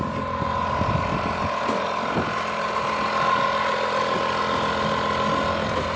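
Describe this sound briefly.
Outboard motor running steadily on a boat under way, with a steady high hum over low engine rumble, wind and water noise.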